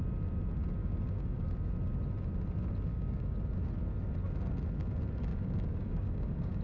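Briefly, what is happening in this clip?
Airbus A319 jet engines at takeoff thrust heard inside the cabin over the wing: a steady, loud rumble during the takeoff roll.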